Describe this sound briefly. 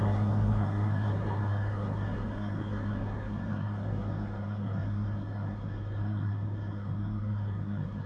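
Sub-compact tractor's engine running steadily.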